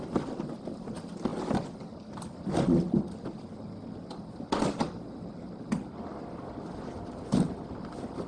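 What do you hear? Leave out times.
Irregular clicks and knocks of aluminium motorcycle luggage cases being handled and fitted onto the bike's racks.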